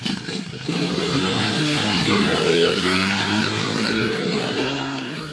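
Small dirt bike engine puttering unevenly, then revving up about half a second in: its pitch climbs, holds under throttle, and eases off near the end.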